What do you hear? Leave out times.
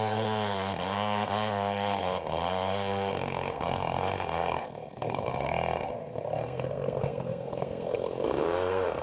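Stihl two-stroke chainsaw cutting through a teak log at full throttle.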